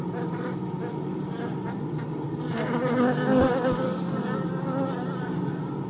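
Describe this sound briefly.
A honey bee colony humming in an open top-bar hive: a steady, low drone of many wings.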